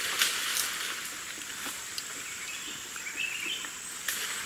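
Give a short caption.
Forest ambience: a steady high hiss of insects.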